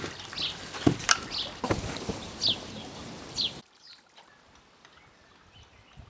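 Birds chirping in short, falling calls about once a second over outdoor background noise, with a few sharp knocks and thumps between one and two seconds in. A little before the four-second mark the sound drops away suddenly, leaving only faint birdsong.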